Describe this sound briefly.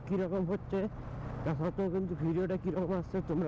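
A man talking over the steady drone of a Bajaj Pulsar NS200's single-cylinder engine, which is running at low road speed.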